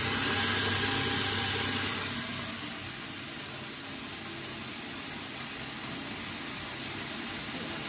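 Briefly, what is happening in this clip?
Electric rice-granule grinding mill running while rice is fed into its hopper: a steady motor hum under a hiss of grain being milled.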